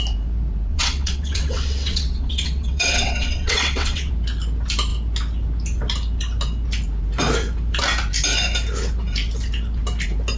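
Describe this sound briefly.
Metal chopsticks and spoons clinking and tapping against bowls and mussel shells as mussels are picked from a bowl of mussel soup: many short, irregular clicks at uneven intervals.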